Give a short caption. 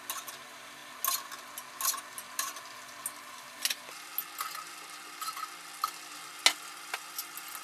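Kitchen work: metal utensils, pots and a knife on a cutting board knocking and clinking irregularly over a steady hum.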